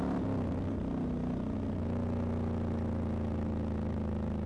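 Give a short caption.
Triumph Scrambler 1200 XC's 1200 cc parallel-twin engine pulling the bike along, heard from the rider's seat. The engine pitch rises and drops in steps as it goes through the gears.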